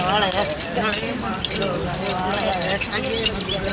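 Voices of a group over frequent short light clicks and jingles, the sound of dancers' steps and metal ornaments as they move together.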